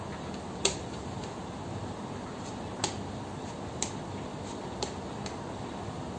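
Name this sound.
spinning pen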